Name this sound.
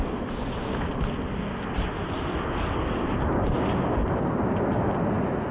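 wind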